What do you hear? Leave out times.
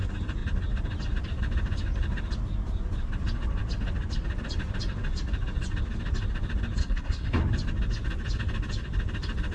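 Mother dog panting steadily with her tongue out.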